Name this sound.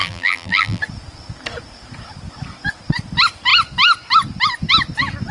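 puppy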